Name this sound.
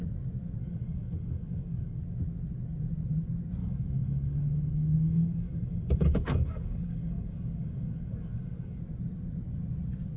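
car interior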